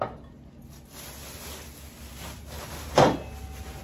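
Plastic shopping bags and bubble wrap rustling as wrapped decorations are unpacked, with a couple of light knocks at the start and one sharp knock of a hard object about three seconds in.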